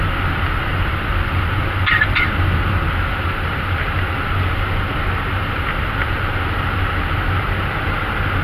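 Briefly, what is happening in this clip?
Steady road and engine noise of a car driving, heard from inside the cabin, with a low hum underneath.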